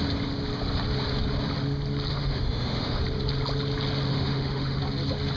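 Outrigger canoe paddle working through the water in practice strokes, with a few faint knocks and water sounds, over wind on the microphone and a steady low hum.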